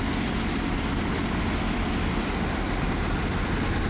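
Engine of a crawler-mounted piling rig idling steadily, with a low even hum and no hammer blows.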